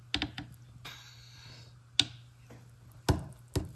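Light clicks and taps of hard plastic as a doll and a toy play-dough mould press are handled. There are a few near the start, one past the middle and a quicker run near the end, with a brief soft rustle in between.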